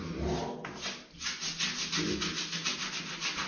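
A bristle brush scrubbing a micro pig's soapy back, starting about half a second in and going on in quick, even strokes.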